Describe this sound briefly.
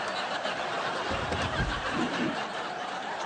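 Audience laughing over a steady crowd din.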